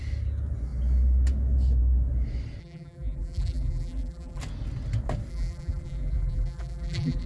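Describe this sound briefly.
Chevrolet Tahoe V8 idling, heard from inside the cab. Sharp clicks and knocks come through over it.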